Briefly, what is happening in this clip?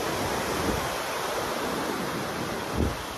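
Surf washing onto a sandy beach, a steady sound of breaking waves, with wind buffeting the microphone.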